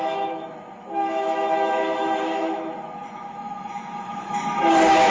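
Diesel locomotive's multi-tone air horn sounding in long blasts as a train approaches, with a short break about a second in. Near the end the sound jumps sharply louder as the locomotive reaches the camera, its running noise joining the horn.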